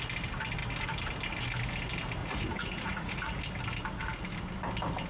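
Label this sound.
oil dripping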